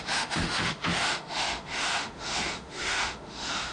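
Whiteboard eraser rubbed back and forth across a whiteboard, a quick run of swishing strokes at about three a second.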